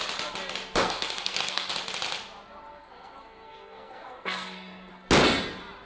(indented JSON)
{
  "title": "白沙屯, 苗栗縣通霄鎮 - Matsu Pilgrimage Procession",
  "date": "2017-03-09 12:41:00",
  "description": "Matsu Pilgrimage Procession, Crowded crowd, Fireworks and firecrackers sound",
  "latitude": "24.56",
  "longitude": "120.71",
  "altitude": "10",
  "timezone": "Asia/Taipei"
}